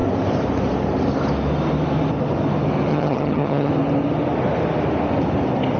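Triumph Tiger 800's three-cylinder engine idling steadily, a low even hum over a constant hiss.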